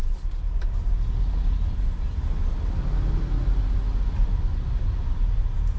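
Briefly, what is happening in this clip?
Low, steady rumble of a Daihatsu Xenia's engine and tyres, heard inside the cabin while driving slowly.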